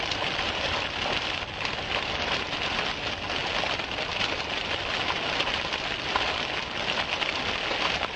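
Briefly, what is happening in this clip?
Small waterfall splashing down a rock face onto stones and into a shallow pool.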